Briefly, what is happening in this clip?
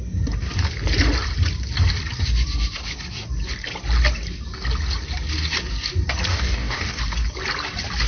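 Water being poured and splashed by hand as peeled arrowroot tubers are rinsed in a metal pot and banana leaves are washed in a plastic basin, with irregular splashes and knocks over a low rumble.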